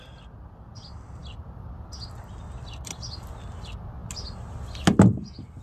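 Side cutters snipping through a wire, a sharp snap with a dull knock about five seconds in, and a fainter click about three seconds in. Birds chirp faintly in the background over a low steady rumble.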